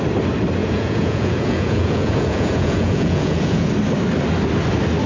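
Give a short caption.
Freight cars of a mixed freight train rolling past at close range: steel wheels running loud and steady on the rails, with a clickety-clack as the wheels cross rail joints.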